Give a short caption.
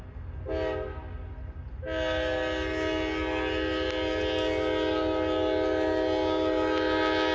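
CSX diesel freight locomotive sounding its air horn for a road crossing over the rumble of its engines. Several blasts of a few tones each.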